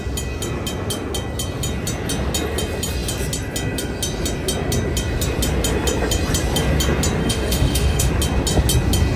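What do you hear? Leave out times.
Freight train cars rolling past close by, a steady rumble of wheels on rail.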